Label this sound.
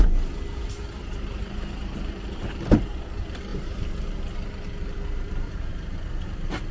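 car tailgate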